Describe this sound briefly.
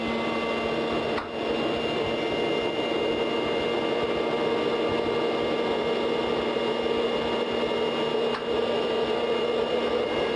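Breville centrifugal juicer running, a steady motor whine with the grinding of vegetables being shredded.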